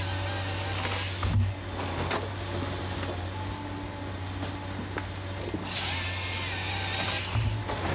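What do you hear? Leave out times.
Forestry harvester head cutting a log to length with its hydraulic chainsaw bar.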